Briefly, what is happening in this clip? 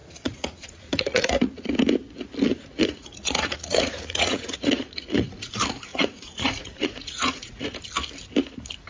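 Frozen matcha ice being bitten and chewed, the hard ice cracking and crunching between the teeth in a dense, irregular run of sharp crunches.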